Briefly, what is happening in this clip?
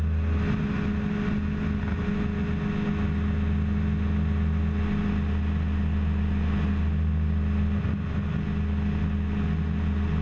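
Challenger II ultralight's pusher engine running steadily in level cruise flight, a constant low drone over a rush of air.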